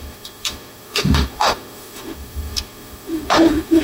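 A handful of faint, scattered clicks and taps from handling a Nikon D5300 camera body and lens while the lens is being fitted to the mount.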